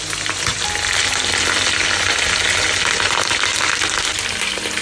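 Boneless chicken pieces and freshly added curry leaves frying in hot sunflower oil in a frying pan, sizzling with many sharp crackles. The sizzle grows louder about a second in.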